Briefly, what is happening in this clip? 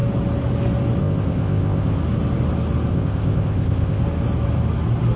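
Steady low rumble of street background noise with a faint constant hum, unbroken throughout.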